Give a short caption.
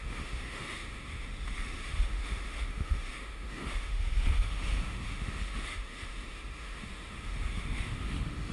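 Sea water rushing and splashing along a sailboat's bow as it sails through choppy water, with wind buffeting the microphone.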